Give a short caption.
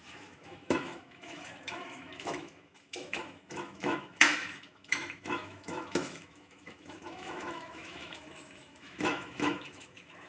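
A ladle stirring chicken curry in an aluminium kadai, knocking and scraping against the pan many times at an uneven pace, over the sizzle and bubbling of the cooking gravy.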